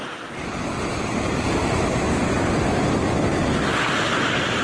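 Steady rushing of wind and waves breaking on a beach, with a low wind rumble on the microphone. The noise grows brighter and hissier about four seconds in.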